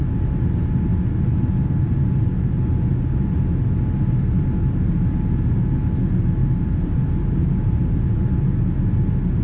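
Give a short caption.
Steady cabin noise inside a Boeing 787-9 airliner.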